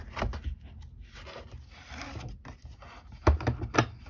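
Card stock being handled: sheets rustling and sliding over a cutting mat, with a few soft taps near the end as a folded card base is laid down and pressed flat.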